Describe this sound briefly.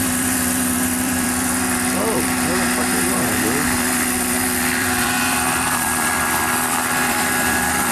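Radio-controlled scale NH90 model helicopter running: a steady whine from its motor and drive with the rotor noise, as it goes from sitting on the pad to flying.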